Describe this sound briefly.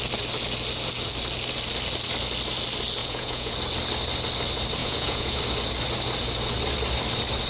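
Homemade CO2 engine running on gas from dry ice in warm water.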